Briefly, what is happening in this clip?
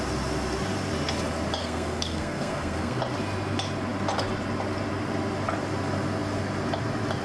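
Diced tomatoes and onions sizzling in a steel wok, stirred with a wooden spoon that scrapes and taps lightly against the pan.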